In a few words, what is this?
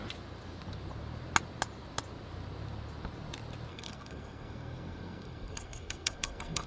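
egg beating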